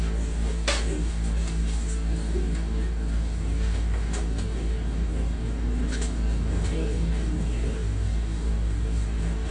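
Steady low hum of a room air conditioner running, with a single sharp click about half a second in.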